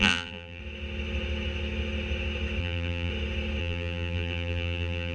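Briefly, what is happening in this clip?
Autocar Leach rear-loader garbage truck's diesel engine idling, with three loud bangs of bulky items thrown into the steel hopper, the last a garden hose reel cart.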